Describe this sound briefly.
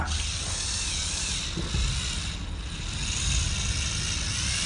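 LEGO Technic 6x6 All Terrain Tow Truck (42070) driving on its electric motor, a steady high whir of motor and plastic gear train with faint clicks.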